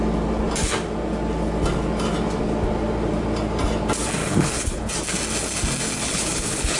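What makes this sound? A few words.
welding arc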